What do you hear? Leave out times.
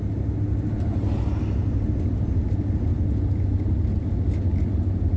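Car engine and road noise heard from inside the moving car: a steady low drone whose pitch steps up and down a few times as the engine speed changes.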